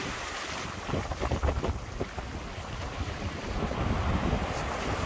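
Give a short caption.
Small waves washing up and foaming over a sandy beach.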